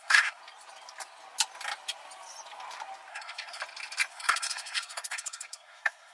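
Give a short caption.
Hand screwdriver driving screws to fix a wall cabinet on steel angle brackets: scattered sharp clicks and rattles of the screwdriver and screws.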